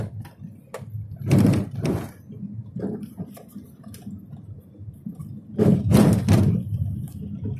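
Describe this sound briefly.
Handling and wind noise on a phone microphone: a few loud, rumbling noise surges with scattered clicks and knocks between them.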